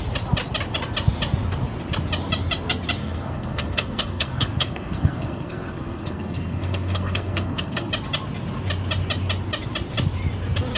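Egret nestlings giving fast ticking calls: bursts about a second long of short sharp notes at roughly eight a second, repeated with short pauses. A steady low hum lies underneath.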